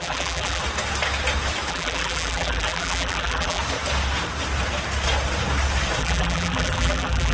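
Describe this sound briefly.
Heavy rain falling steadily as an even hiss.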